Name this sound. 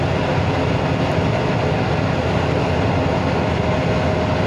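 train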